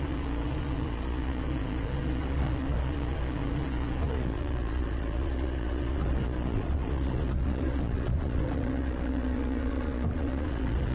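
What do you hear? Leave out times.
1996 Volvo WX64 garbage truck's diesel engine idling.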